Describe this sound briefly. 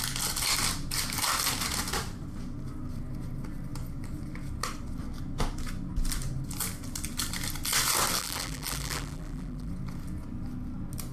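Trading-card pack wrappers being torn open and crinkled in several short bursts, with quieter stretches of card handling between.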